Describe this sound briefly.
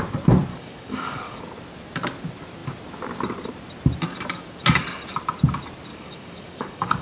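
Irregular clicks and light knocks of a screwdriver prying and nudging at the drive parts of a Ford Explorer's power seat track.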